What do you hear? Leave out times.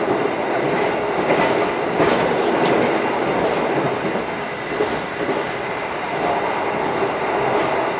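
Passenger train running on rails: a steady rumble with irregular clacks as the wheels pass over rail joints.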